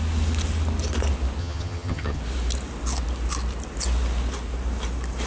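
A person chewing food close to the microphone, with wet mouth clicks and smacks; the sharpest click comes about four seconds in.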